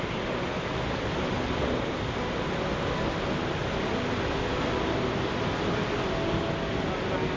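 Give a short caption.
Steady rushing of water from the waterfalls cascading beneath the trestle and around the passing riverboat, with faint voices of other passengers underneath.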